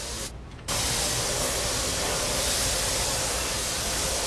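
Compressed-air paint spray gun hissing steadily as paint is sprayed. The hiss drops out briefly about half a second in, then resumes louder.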